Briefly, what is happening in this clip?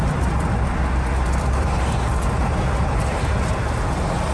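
Car on a highway heard from inside the cabin: steady road and engine rumble at cruising speed.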